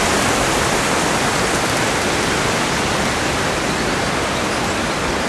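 Wind rustling the leaves of the forest canopy: a steady hiss with no distinct events, easing slightly over a few seconds.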